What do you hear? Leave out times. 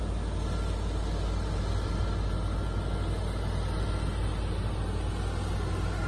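Diesel tractor engine working steadily under load while pulling a plough through stubble, with a steady whine over the engine noise.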